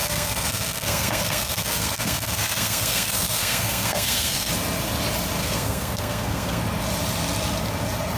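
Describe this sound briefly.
Prawns and noodles sizzling in a hot wok as they are stir-fried, a steady frying hiss over a low steady hum. A few sharp clicks of the spatula against the wok come through it.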